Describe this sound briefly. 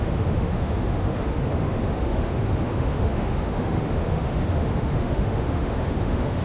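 Steady rushing of river water pouring through an open sluice gate of a weir and churning into white water below.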